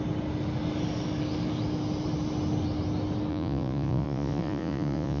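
Kai Deng K-60 X-Fighter toy quadcopter in flight, its motors and propellers making a steady buzzing hum with one held tone.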